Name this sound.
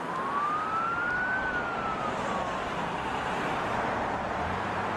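police siren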